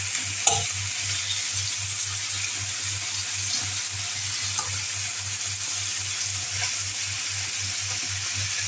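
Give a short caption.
Bone-in meat chops frying in butter in a pan, a steady sizzle with a few sharper pops of spitting fat.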